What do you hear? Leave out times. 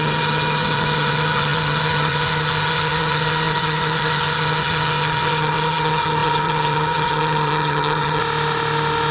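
Electric motor and rotor of a T-Rex 450-class RC helicopter, heard from on board: a steady high whine holding speed in flight.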